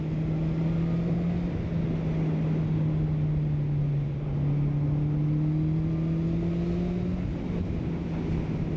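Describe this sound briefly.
Honda CBR650R's 649 cc inline-four engine running at steady mid revs under part throttle, heard from the rider's position with wind rushing over the microphone.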